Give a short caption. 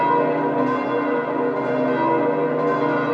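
Bells of St Peter's Basilica pealing in a continuous, even run of strikes, their tones ringing on and overlapping.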